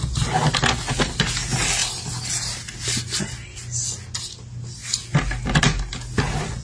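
Card stock being slid and scored on a paper trimmer: soft rubbing of paper with a few light clicks of the trimmer arm and blade, over a low steady hum.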